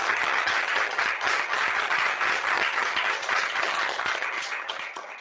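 Audience applauding: a dense run of clapping that eases slightly toward the end and then cuts off abruptly.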